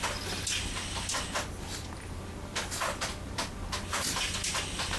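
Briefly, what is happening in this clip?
Small dogs play-wrestling on carpet: a running scatter of irregular light clicks, taps and scuffles from paws, jaws and toys.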